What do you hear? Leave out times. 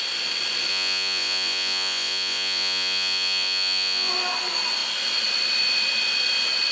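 A steady high-pitched mechanical whine, several pitches held together over a hiss, with no knocks or changes in speed.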